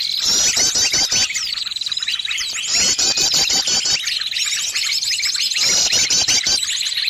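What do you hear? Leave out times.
A bird-lure recording for trapping small birds: many small birds' chirps and trills overlap into a noisy chorus.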